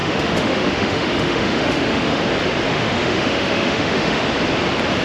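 Steady rushing of a river flowing past, an even unbroken wash of water noise.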